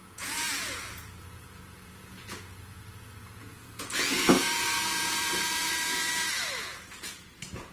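Cordless electric screwdriver backing out cabinet panel screws: a short whining run about half a second in, then a longer run of about three seconds near the middle, each winding down in pitch as the motor stops. A few light clicks fall between the runs.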